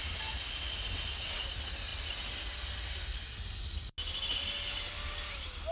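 Hand-held power cutter squaring off the end of a steel reinforcing bar, running with a steady, high-pitched hissing whine. The sound drops out for an instant about four seconds in, then continues.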